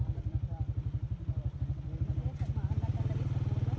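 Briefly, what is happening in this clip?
Small motorcycle engine running steadily while riding along a farm road.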